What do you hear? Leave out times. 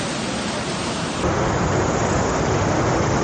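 White-water river rapids running with a steady roar.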